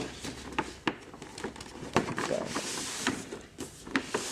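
Cardboard slipcover being slid down over a collector's window box: cardboard rubbing on cardboard, with a run of light taps and knocks as the box is handled.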